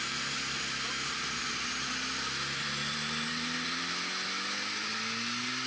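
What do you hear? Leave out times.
Turbocharged Suzuki Bandit 1200's inline-four engine running hard on a roller dyno. Its pitch climbs and drops back several times.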